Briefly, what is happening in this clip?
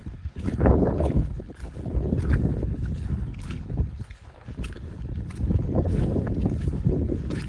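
Snow boots tramping through wet, sloppy mud: squelching, sloshing footsteps with sharper clicks of single steps.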